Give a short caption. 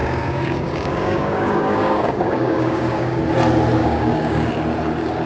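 EuroNASCAR stock cars' V8 engines running at speed on the circuit, a steady racing engine drone.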